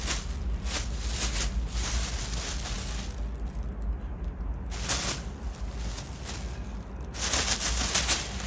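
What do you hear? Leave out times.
Thin black plastic bag crinkling and rustling as kittens crawl inside it and pounce on it, in several bursts.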